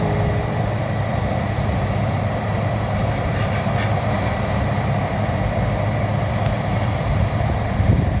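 New Holland combine harvester running steadily while its unloading auger pours grain into a trailer.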